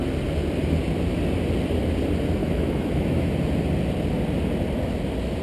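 Steady street traffic: cars and a small truck driving through the intersection on a rain-wet road, engines and tyre noise merging into one continuous rush.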